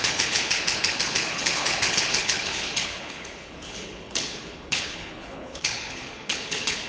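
Airsoft guns firing in rapid strings of sharp cracks, echoing in a large hall. Around the middle the firing thins to a few single shots, then it comes in quick strings again near the end.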